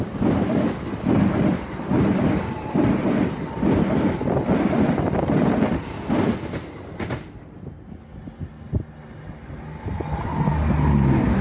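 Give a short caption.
Electric trains passing at speed.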